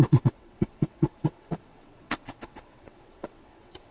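Australian cattle dog breathing in short, quick huffs, about five a second at first and slowing over the first two seconds, followed by a brief run of light clicks.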